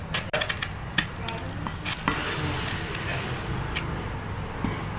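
Kitchen knife slicing long pieces off a peeled raw mango: faint, scattered sharp clicks as the blade cuts through the firm flesh.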